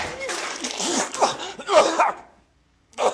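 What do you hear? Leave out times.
A man panting and gasping in distress: rapid, regular, partly voiced breaths.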